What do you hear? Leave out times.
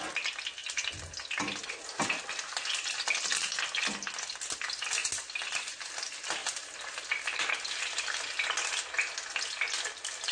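A stuffed bottle gourd leaf sizzling and crackling in shallow oil in a nonstick frying pan. A flat spatula presses and moves it against the pan now and then, giving a few soft knocks.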